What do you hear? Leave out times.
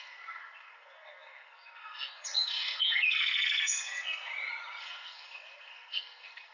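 Common nightingale singing.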